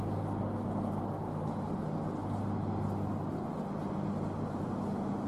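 Police hovercraft running steadily: a low hum from its engine and large rear ducted propeller over a dense rushing of air.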